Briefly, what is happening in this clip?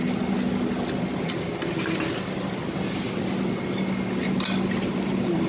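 Dishes, cutlery and aluminium foil trays being handled as food is served: scattered rustling and clinks.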